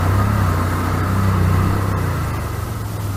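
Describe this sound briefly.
ATV engine running at a steady low speed through trail mud and water.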